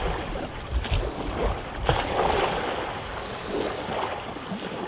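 Steady rushing noise with irregular low rumbles, fading away near the end.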